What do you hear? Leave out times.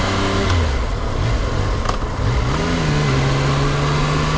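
Yamaha MT-09's three-cylinder engine running under light throttle while riding at low speed.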